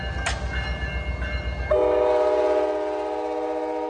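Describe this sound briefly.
NJ Transit PL42AC diesel locomotive pulling in.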